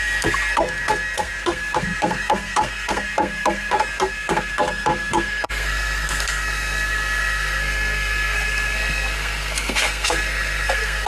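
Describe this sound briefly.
Machete chopping into a green bamboo pole.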